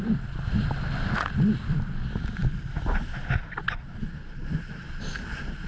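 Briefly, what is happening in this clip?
Strong wind buffeting an action camera's microphone in a constant low rumble while a kiteboarder rides fast over choppy water, with scattered sharp splashes of spray and chop hitting near the camera.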